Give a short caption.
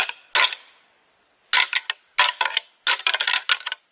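A pair of rattling antlers clashed and ground together in short bursts of rapid, sharp clicking.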